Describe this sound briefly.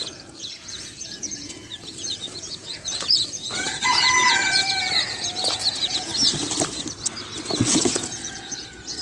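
Ayam Cemani chicks peeping steadily in a cardboard box.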